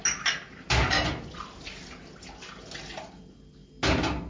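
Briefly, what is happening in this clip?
Glass tea glasses and saucers clinking against each other and a metal tray while being rinsed at a steel kitchen sink, with water splashing. A string of sharp clinks.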